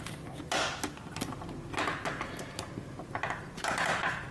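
Irregular sharp clicks and light knocks from a model RC jet's retractable nose landing gear being moved by hand, its strut and metal linkage being swung out to the extended position.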